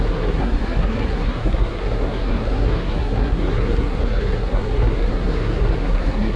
太平區太堤東路99號, Taichung City - Next to the gravel yard
Next to the gravel yard, Traffic sound, Sand treatment plant, Binaural recordings, Sony PCM D100+ Soundman OKM II
Taiping District, Taichung City, Taiwan, 1 November, ~17:00